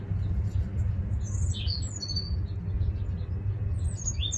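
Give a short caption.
Small birds chirping repeatedly over a steady low hum.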